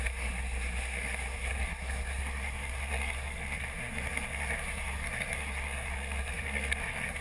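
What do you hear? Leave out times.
Kolb ultralight aircraft's engine and pusher propeller running steadily in flight, a constant loud drone.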